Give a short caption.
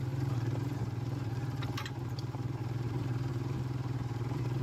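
Royal Enfield Himalayan's single-cylinder engine running at steady throttle while riding a dirt trail.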